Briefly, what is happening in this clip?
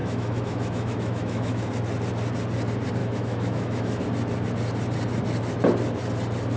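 Small wire brush scrubbing a wooden hammer handle, a steady scratchy rubbing, broken by about five sharp knocks.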